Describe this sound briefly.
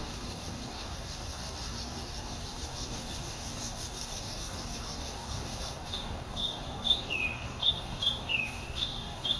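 Outdoor ambience with a steady low rumble.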